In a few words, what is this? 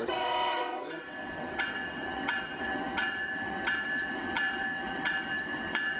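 locomotive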